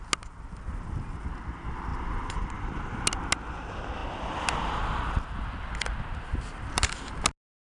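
Wind buffeting the microphone of a handheld camera on a moving bicycle, with sharp clicks and rattles from the bike and camera handling. A rushing noise swells about four and a half seconds in, and the sound cuts off suddenly near the end.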